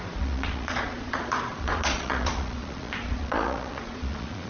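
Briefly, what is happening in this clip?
Celluloid-type table tennis balls clicking sharply off paddles and the table in quick runs of hits, with short pauses between runs as balls are fed one after another from a basket in a multi-ball drill. A steady low hum runs underneath.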